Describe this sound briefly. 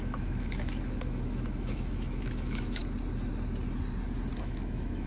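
Pickup truck engine idling steadily, a low even hum heard from inside the cab.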